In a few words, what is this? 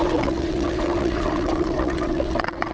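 hair clipper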